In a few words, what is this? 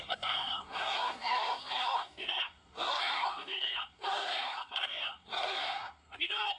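crowd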